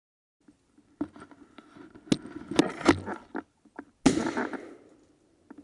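A single shotgun shot fired at a flushing woodcock about four seconds in, sudden and fading quickly. Before it come several sharp snaps and knocks.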